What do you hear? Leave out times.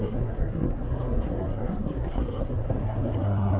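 Honda ADV scooter ridden along a rough, muddy dirt road, its engine running steadily under way in a dense, steady rumble of road noise.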